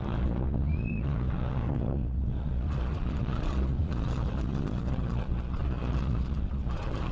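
Wind buffeting a GoPro's microphone on a downhill mountain bike at race speed, with a steady rush of knobby tyres on dirt and a constant rattling clatter from the bike's chain and frame over the rough track.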